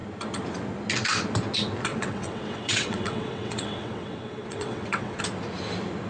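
Irregular clicks of a computer keyboard and mouse being worked, a dozen or so scattered strokes with two louder ones about one and two and a half seconds in, over a low steady hum.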